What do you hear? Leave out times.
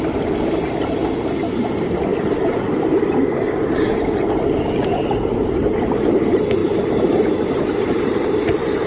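Steady, muffled rushing noise of underwater pool ambience, picked up by a microphone under the water.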